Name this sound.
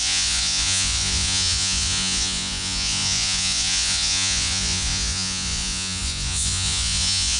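hiss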